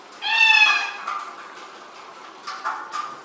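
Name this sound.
cat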